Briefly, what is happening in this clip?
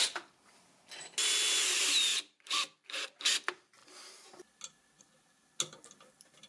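Cordless drill-driver driving screws through a brass plate into wood.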